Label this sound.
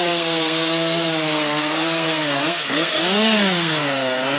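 chainsaw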